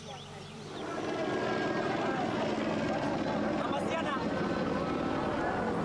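A Lancia Delta HF Integrale rally car's turbocharged four-cylinder engine comes in about half a second in and runs loud and steady as the car approaches on gravel, over many voices shouting.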